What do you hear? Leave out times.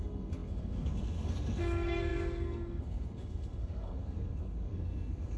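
Diesel bus running on the road, heard inside the cabin as a loud, steady low rumble.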